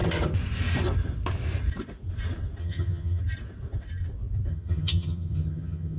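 Rubbing and scraping handling noises with scattered metal clicks as the driveshaft is turned by hand at its rear flange to bring the bolts round, over a steady low hum. A sharper metal clack comes about five seconds in and another near the end, as a wrench is put to a flange bolt.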